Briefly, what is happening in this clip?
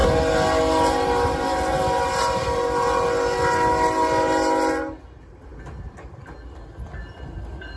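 Union Pacific diesel freight locomotives.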